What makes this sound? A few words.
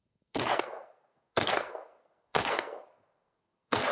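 gunshot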